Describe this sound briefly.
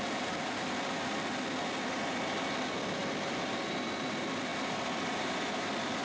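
Helicopter in level flight heard from inside the cockpit: a steady, unbroken engine and rotor noise with a few faint constant whining tones over it.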